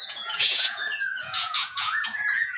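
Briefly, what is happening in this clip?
Caged songbird singing a varied run of short chirps, whistles and gliding notes.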